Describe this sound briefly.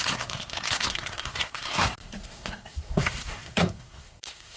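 Kitchen handling noises: knocks, clinks and rustling as food and cookware are moved about.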